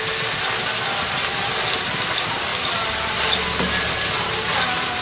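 Chopped pechay (bok choy) and corned beef sizzling steadily as they sauté in a frying pan, with a spatula stirring through the greens.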